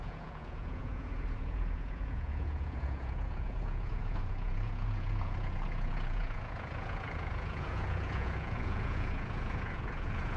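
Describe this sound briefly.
Żuk van's engine running steadily.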